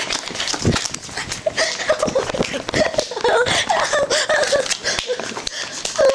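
Rubbing and knocking on the phone's microphone as it is jostled in a scuffle, with a high, wavering whine from about one and a half seconds in.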